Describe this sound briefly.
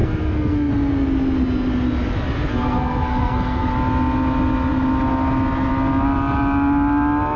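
2020 Kawasaki Ninja ZX-10R's inline-four engine at full track speed, heard on board over steady wind rush. Its pitch falls and holds through the slower corners.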